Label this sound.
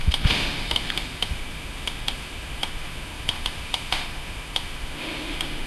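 computer mouse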